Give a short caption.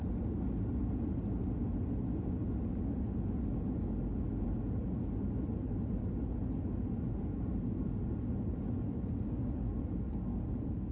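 Jet airliner landing, heard from inside the cabin: a steady roar of engine and air noise.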